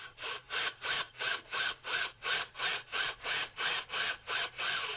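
Power drill driving a screw into the old plug left in a hole in a cast iron drain pipe, run in short trigger pulses about three times a second, each with a brief rise and fall in pitch, stopping near the end.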